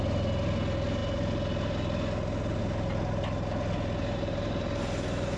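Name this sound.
portable sawmill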